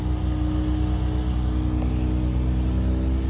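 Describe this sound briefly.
Modified pulling tractor's engine running steadily at a high idle: a loud, even engine note with little change in pitch.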